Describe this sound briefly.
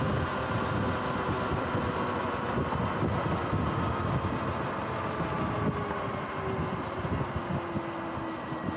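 Sur-Ron X electric dirt bike's motor whining.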